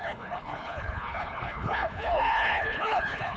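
Several voices at a soccer game shouting and calling over one another, growing loudest about two to three seconds in.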